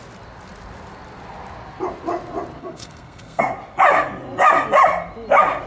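A dog barking repeatedly: a few quieter barks about one and a half seconds in, then five loud barks in quick succession in the second half.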